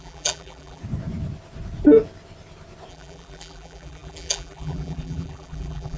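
A few sharp computer mouse clicks, including a quick double click, with one louder knock about one and a half seconds in and soft desk rustles between, over a faint steady hum.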